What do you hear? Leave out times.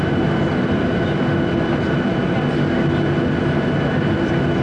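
Jet airliner engines running while the plane taxis, heard inside the cabin: a steady low rumble with a few steady tones over it, unchanging in level.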